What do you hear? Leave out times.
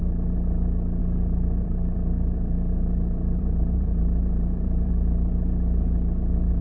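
Car engine idling steadily, a constant low hum heard from inside the cabin while the car waits at a red light.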